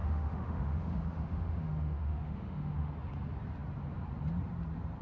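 Low steady rumble of vehicle engines and street traffic, with a faint engine hum underneath.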